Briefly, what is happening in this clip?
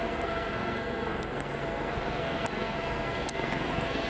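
Aérospatiale SA365N1 Dauphin 2 helicopter running on the ground before lift-off: its twin turboshaft engines and spinning rotors make a steady, even noise with a continuous whining tone over it.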